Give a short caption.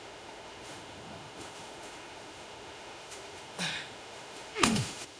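Steady rush of a creek flowing.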